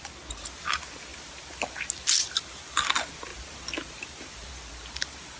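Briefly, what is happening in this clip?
Close-miked wet mouth sounds of a lollipop being sucked and eaten: short smacks and clicks in clusters.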